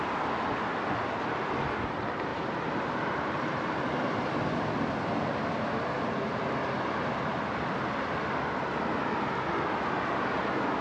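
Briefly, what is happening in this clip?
Steady roar of heavy motorway traffic, with faint rising and falling tones of vehicles passing, mixed with the rush of river water over shallow rapids below.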